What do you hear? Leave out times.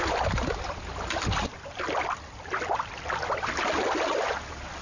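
Shallow water lapping and trickling over rocks at the shore, with a low rumble under it.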